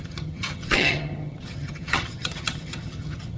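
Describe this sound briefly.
Oyster knife prying and working into the shell of an akoya pearl oyster: irregular clicks and short scrapes of the steel blade against shell.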